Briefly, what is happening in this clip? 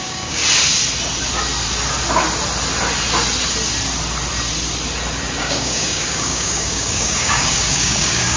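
CNC laser cutting table cutting thick steel plate: a steady hiss of the cut over a low machine hum.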